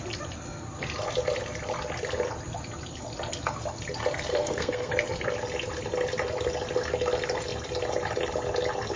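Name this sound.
sink water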